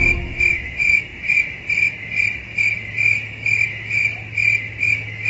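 A cricket chirping faintly in an even rhythm, about two high chirps a second.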